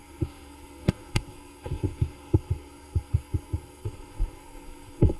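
A steady electrical hum made of several faint tones, under irregular soft knocks and clicks, with one sharp click about a second in and two more near the end.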